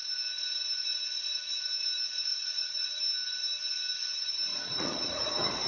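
Electric school bell ringing steadily, starting suddenly just after the start. From about four and a half seconds in, children's chatter and bustle rise beneath it.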